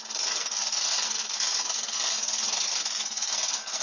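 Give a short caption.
Handheld electric drill running steadily.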